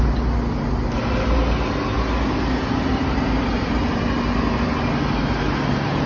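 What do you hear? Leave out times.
Automatic meal box packing machine running with a steady mechanical hum.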